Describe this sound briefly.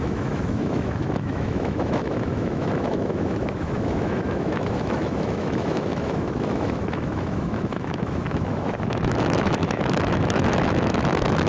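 Wind rushing and buffeting on the microphone over the road noise of a moving car.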